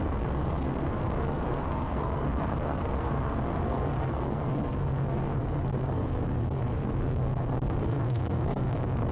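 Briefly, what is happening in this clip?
Running noise of a 287 series limited express train heard from inside the passenger cabin: a loud, steady roar of wheels on rail while it runs through a tunnel.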